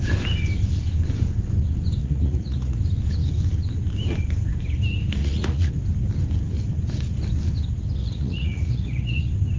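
Small birds chirping in short repeated calls over a steady low background rumble, with a few brief rustles and knocks from a tent and its bag being handled.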